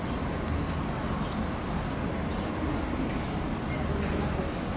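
Indistinct chatter of people in the background, with a steady high-pitched hum running underneath.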